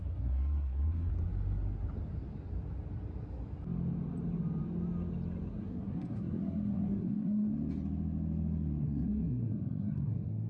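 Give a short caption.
Car engines at close range: one holds a steady idle while others pass or rev, their pitch swinging up and down.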